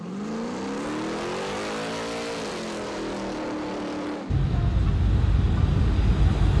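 A car engine revving, fading in: its pitch climbs for about two and a half seconds, then drops away. A little under four and a half seconds in it cuts abruptly to a louder, deep, steady engine rumble.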